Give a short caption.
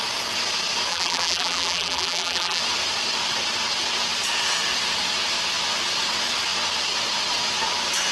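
Small belt-driven woodworking machine, likely a jointer, running with a steady loud hiss as the edge of a wooden cabinet door is pushed along its bed and planed.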